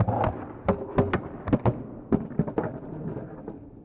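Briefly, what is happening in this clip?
A skateboard slam: the board clatters onto the brick paving.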